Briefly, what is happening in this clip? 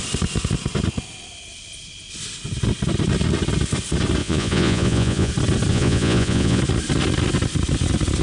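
Cutting Edge "Aloha Time" 200-gram firework fountain spraying sparks with a steady crackling hiss.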